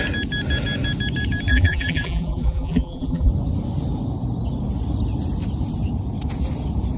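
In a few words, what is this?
pinpointer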